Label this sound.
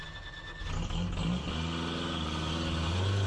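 buggy engine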